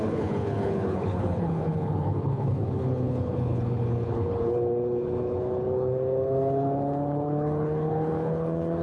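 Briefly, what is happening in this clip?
Ferrari 348's 3.4-litre V8 heard from inside the cabin while lapping a circuit, its note rising and falling slowly with the throttle.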